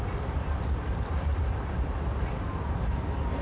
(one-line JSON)
{"title": "대한민국 서울특별시 서초구 올림픽대로 683 잠수교 - Han river, Jamsu Bridge", "date": "2019-07-26 14:18:00", "description": "Han river, Jamsu Bridge, Bus Stop, Cars passing by\n한강 잠수교, 버스정류장, 낮은 물소리, 버스", "latitude": "37.51", "longitude": "127.00", "altitude": "5", "timezone": "Asia/Seoul"}